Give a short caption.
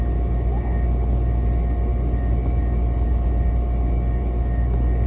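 Steady low background hum with a faint thin tone above it, broken by a couple of faint clicks.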